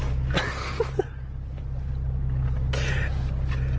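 Steady low hum of a car heard from inside the cabin, with a couple of short rustles and two quick clicks about a second in.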